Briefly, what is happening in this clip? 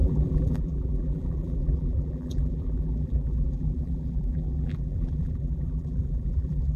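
Car interior noise on the move: a steady low rumble of engine and road inside the cabin.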